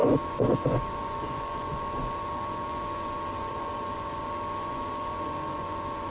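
A steady electrical hum made of a high tone and a few lower ones, over faint background noise. A few brief, loud voice-like sounds come in the first second.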